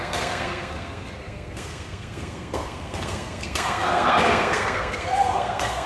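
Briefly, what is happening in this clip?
Badminton rackets striking a shuttlecock during a rally, a string of sharp hits at irregular intervals. The hits echo in a large metal-roofed hall.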